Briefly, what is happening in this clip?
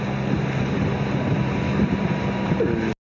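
Wind noise on the microphone over choppy water, with the steady low hum of a motorboat engine underneath.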